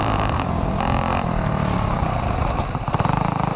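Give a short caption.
Go-kart's stage 4 modified Predator 212 single-cylinder engine, built for about 9,000 rpm, run hard through a lap, revving up and falling off as the throttle is worked through the corners.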